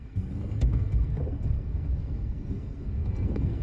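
A car rolling downhill with steady low road and engine rumble, and a sharp knock about a second in.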